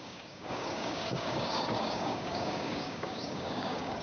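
Outdoor ambience through an open window: a steady rushing noise, like wind, comes up about a second in. Over it, a bird repeats a short rising chirp about twice a second, with a couple of faint knocks.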